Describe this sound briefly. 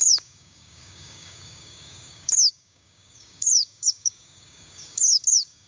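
Buxtoni white-eye chirping.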